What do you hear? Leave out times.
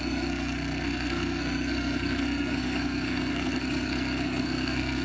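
1930 Terrot 350 HST's single-cylinder engine running hard at a steady pitch under racing load, heard from on board the motorcycle.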